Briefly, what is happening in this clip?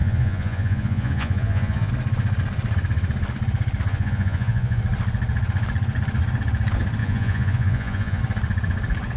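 ATV engine running steadily at walking pace, a continuous low rumble.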